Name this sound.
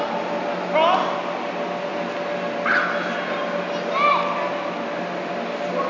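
children shouting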